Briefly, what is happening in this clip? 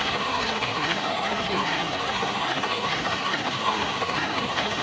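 A cutter machine running for blade sharpening, with its blade rotor and big belt pulley spinning in reverse and the blade grinder's electric motor running. It makes a steady mechanical whirr with a motor hum underneath.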